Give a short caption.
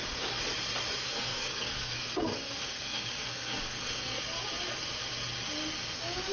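Kitchen faucet running a steady stream of cold water into a stainless steel stockpot, filling it with a constant splashing hiss.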